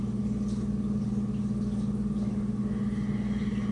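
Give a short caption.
Steady low electrical hum from reef aquarium equipment.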